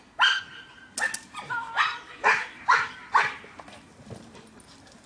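Belgian Malinois barking: about six sharp barks in quick succession, roughly half a second apart, from just under half a second in until about three and a half seconds in.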